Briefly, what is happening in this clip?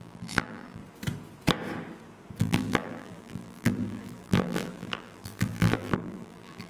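Chef's knife slicing a peeled onion into wedges on a bamboo cutting board: irregular crisp knocks as the blade cuts through and strikes the wood, with a crunch of onion layers.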